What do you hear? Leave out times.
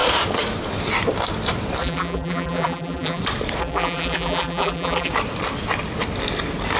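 Close-miked mouth sounds of someone chewing a mouthful of japchae, glass noodles with vegetables.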